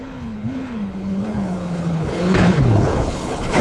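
Skoda Fabia S2000 rally car's engine running hard at a steady, wavering pitch. About two and a half seconds in comes a loud crash as the car strikes something and has its rear corner torn off, and the engine note drops away. A second sharp knock follows near the end.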